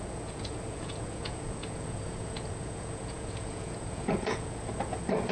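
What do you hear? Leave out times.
Scissors snipping paper and clacking on a desk.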